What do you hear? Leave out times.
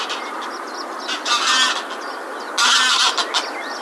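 A flock of greylag geese honking over a steady background hiss.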